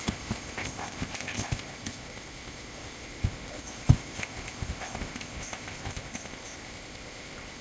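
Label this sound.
horse hooves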